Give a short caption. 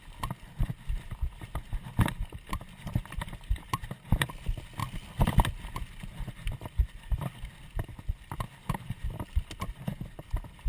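Mountain bike ridden fast over a bumpy dirt trail: dense, irregular rattling and knocking from the bike jolting over the ground, over a constant low rumble of tyres on dirt.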